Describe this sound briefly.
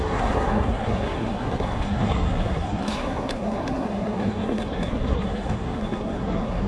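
Homemade all-wheel-drive mobility scooter running steadily along a trail, with a constant motor whine over a rumble of the ride.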